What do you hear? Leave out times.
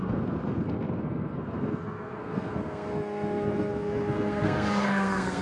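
Boeing 737 jet engines landing.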